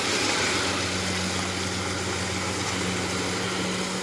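Kubota DC-70 Plus rice combine harvester running at working speed while cutting and threshing rice: its diesel engine gives a steady drone with a constant low hum under a wash of mechanical noise.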